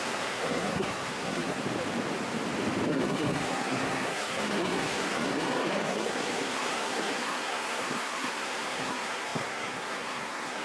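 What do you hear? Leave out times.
Small waves breaking and washing up a sand beach, an even rushing noise that swells and eases.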